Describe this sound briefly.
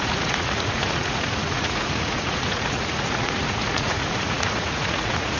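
Steady rain falling, a dense patter of individual drops, swelling slightly a couple of times.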